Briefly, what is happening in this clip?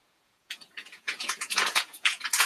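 Packaging material being handled, crinkling and rustling.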